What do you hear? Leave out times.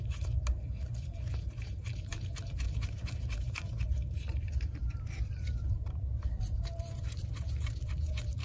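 Small screwdriver working the two pentalobe screws at the bottom of an iPhone 8 Plus: a scattered run of small sharp clicks and ticks of the tip and screw against the metal frame, over a steady low hum.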